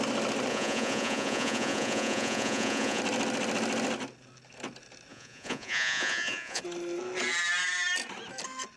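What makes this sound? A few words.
embroidery machine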